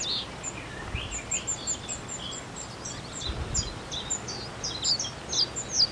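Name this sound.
bird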